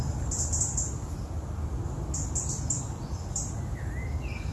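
Birds chirping in short high bursts, with one brief rising call about four seconds in, over a steady low rumble of wind on the microphone.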